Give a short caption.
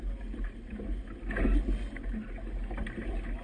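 Wind of about 17 to 20 knots buffeting a GoPro's microphone in a gusting low rumble, over choppy river water slapping and splashing against a boat's hull.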